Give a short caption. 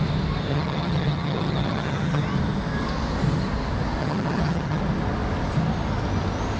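Steady loud rushing noise from a crowded hall.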